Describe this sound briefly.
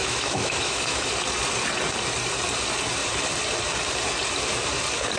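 Chicken sizzling in a frying pan: a steady hiss with small crackling pops.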